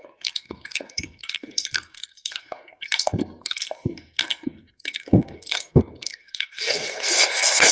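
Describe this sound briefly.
Close-miked chewing and crunching of people eating smoked pork and rice by hand: a string of short, sharp mouth clicks and crunches.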